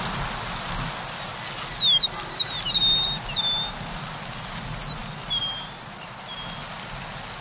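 A songbird singing short, quick chirping phrases, once about one and a half seconds in and again about four and a half seconds in, over a steady outdoor background hiss.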